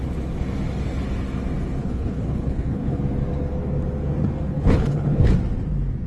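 Car engine and road noise heard from inside a moving car in slow town traffic, with two short loud knocks about half a second apart near the end.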